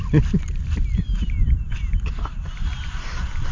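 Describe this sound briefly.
Wind buffeting an outdoor camera microphone as a steady low rumble.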